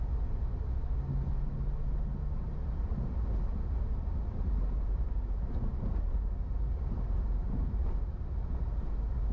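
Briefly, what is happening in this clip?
A car driving: a steady low rumble of engine and tyres on the road.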